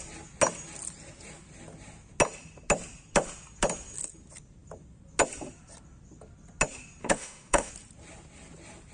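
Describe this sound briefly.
Hammer striking a wood chisel, chopping out a notch in a block of reddish hardwood for a timber joint: sharp knocks in short irregular runs.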